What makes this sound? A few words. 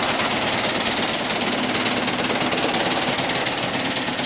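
wood chipper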